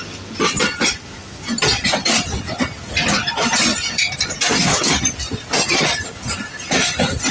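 Passenger coaches of a train passing close alongside on the next track, with irregular clanking and rattling of wheels and running gear over the rails.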